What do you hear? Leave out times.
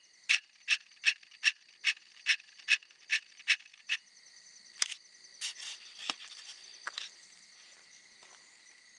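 Night chorus of insects and frogs: steady high-pitched trilling throughout.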